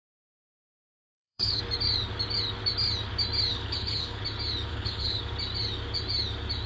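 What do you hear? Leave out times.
After two clicks and a brief silence, a bird calls in a fast run of short repeated chirps that starts loud and fades away, over a steady low rumble.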